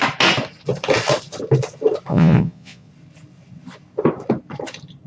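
Metal tin card box (Upper Deck The Cup hockey) handled and set down: a quick run of clicks and knocks, a loud deep thump about two and a half seconds in, then a few light taps near the end.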